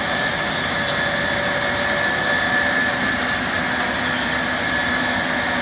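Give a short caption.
Case IH 5140 Axial-Flow combine harvester running while cutting rapeseed.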